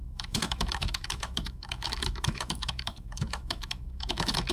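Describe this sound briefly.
Fast, irregular clicking of computer-keyboard typing, keystroke after keystroke with short gaps, over a low steady hum.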